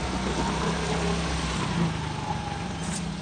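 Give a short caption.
A vehicle engine running steadily at low speed, its low hum rising and falling a little as it creeps along a narrow lane.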